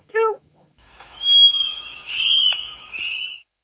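A high, whistled, bird-like call lasting about two and a half seconds, given for the black-spotted bare-eye, its pitch wavering a little. A short click falls near the middle of it.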